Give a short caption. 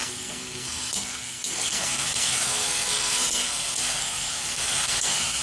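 Metal spatula stirring and scraping chopped vegetables and spices in an aluminium kadai, with a faint steady sizzle of frying and scattered light clicks of the spatula against the pan.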